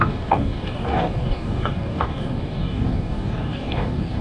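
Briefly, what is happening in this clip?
Steady low rumble of a fishing boat on the water, with a few light clicks and knocks scattered through it.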